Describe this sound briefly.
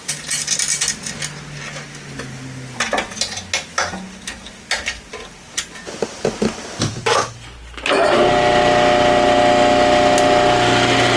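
Clunks, clicks and rattles of a JET 18-36 drum sander being handled and assembled.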